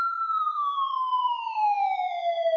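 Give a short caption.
A faint siren wailing.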